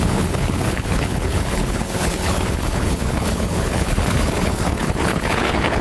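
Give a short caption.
Motors and propellers of a remote-controlled hovering drone, heard from the craft itself: a loud, steady whir whose tone shifts a few times, with wind buffeting the microphone.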